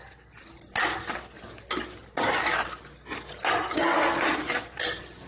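A perforated steel spoon scraping and clinking against a metal pressure cooker pot as thick vegetable kurma is stirred to mix in the spice powder. There are several separate strokes, with a sharp knock about half a second in and longer scrapes in the second half.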